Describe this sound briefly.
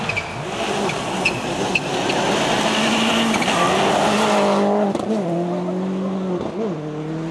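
Rally car passing close on a loose-surface forest stage: engine revving hard.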